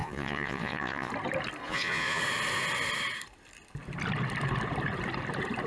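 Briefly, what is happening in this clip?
Scuba diver breathing through a regulator underwater: long bubbling exhalations alternate with short hissing inhalations, four breaths in all.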